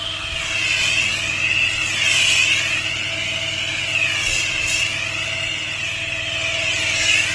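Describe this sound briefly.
A pressure washer runs steadily, feeding an X-Jet chemical sprayer that puts alkaline treatment down on block paving.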